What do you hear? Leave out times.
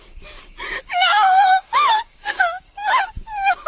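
A woman wailing and sobbing in distress: loud, drawn-out cries with a wavering pitch, coming in long clusters with short breaks between them.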